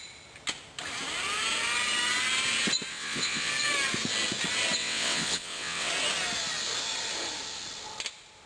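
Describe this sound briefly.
Homemade electric garden tractor with a 24-volt shunt-wound DC motor at work, a quiet whirring of motor and drivetrain as it drags a tine ripper through loose dirt.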